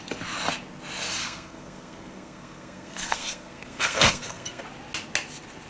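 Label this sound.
noodle machine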